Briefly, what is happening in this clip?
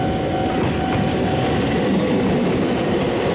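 A level crossing warning bell rings steadily, a repeating ringing chime, as a Kobe Electric Railway 3000 series electric train approaches.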